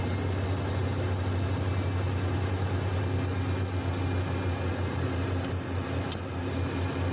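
Cessna Citation 501's twin Pratt & Whitney JT15D turbofans running on the ground, heard inside the cockpit as a loud, steady low drone with a faint high whine.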